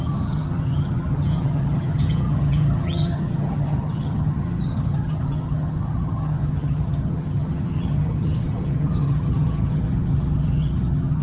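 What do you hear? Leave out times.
Steady high-pitched drone of insects.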